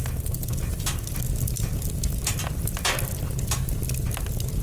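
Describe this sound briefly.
Wood fire crackling: a steady low rumble of burning logs with irregular sharp pops and snaps, a few of them louder than the rest.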